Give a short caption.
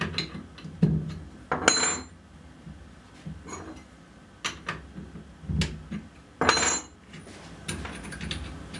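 Router bit change: a steel collet spanner clicking and clinking against the router's collet nut and spindle.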